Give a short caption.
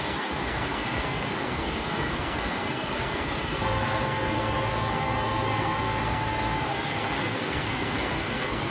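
Steady drone of running woodworking-shop machinery.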